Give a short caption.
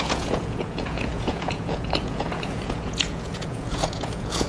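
Close-up eating of McDonald's Chicken McNuggets and french fries: quiet, irregular chewing and crunching, with a few louder bites.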